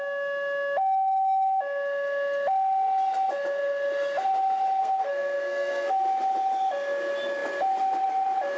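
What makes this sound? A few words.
crossing alarm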